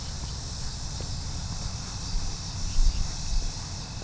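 Steady high chorus of crickets and other evening insects, with a constant low rumble beneath it.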